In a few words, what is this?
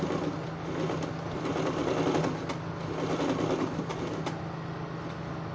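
sewing machine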